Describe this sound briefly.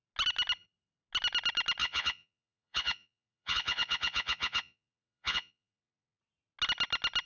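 Flameback woodpecker (pelatuk bawang) held in the hand, giving a string of loud rattling calls: about nine rapid rattles of evenly spaced sharp notes, some long and some short.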